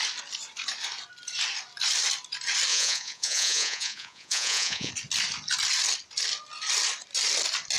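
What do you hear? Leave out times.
Hand tool working a freshly laid concrete floor being stamped.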